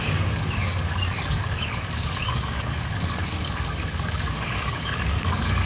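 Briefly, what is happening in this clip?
Steady trickle of water running into a garden fish pond, with a low rumble underneath.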